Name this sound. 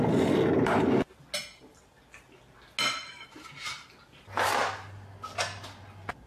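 cutting machine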